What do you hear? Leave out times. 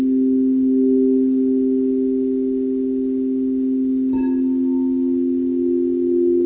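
Frosted quartz crystal singing bowls played with a mallet: two low bowls sustain steady overlapping tones that swell and fade.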